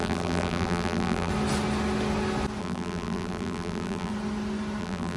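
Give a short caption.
Steady hum of bakery machinery, with a constant low tone.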